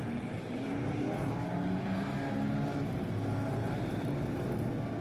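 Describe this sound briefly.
Several historic touring race cars, among them Ford Escorts and a Ford Capri, crawl past at low speed with loud, unsilenced engines. Their revs rise and fall over and over as the throttles are blipped, and one engine note overlaps the next.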